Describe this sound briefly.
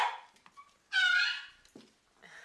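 Small Yorkshire terrier barking in play.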